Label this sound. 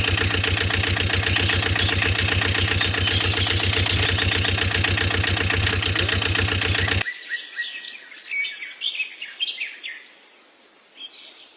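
truck engine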